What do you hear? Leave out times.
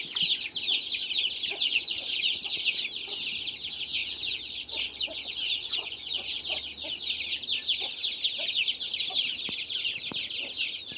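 A brood of free-range chicks peeping nonstop, many short, high, falling cheeps overlapping.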